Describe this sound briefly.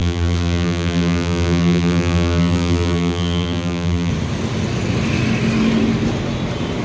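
A motor vehicle engine running steadily, a low hum that swells and eases a little.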